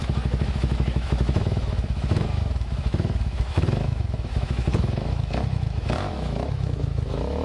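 Dirt bike engine running at low revs as the bike is worked over boulders, with several sharp knocks and scrapes of the bike against rock.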